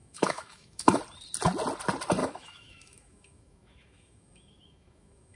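Water splashing several times in quick succession, then dying away, with faint bird calls afterwards.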